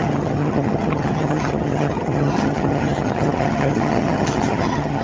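Narrow-gauge steam train hauled by No.13 Kissack running along the track, a steady rolling noise of the train on the rails.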